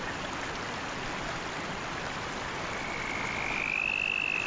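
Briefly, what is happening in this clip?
Wild animal calls.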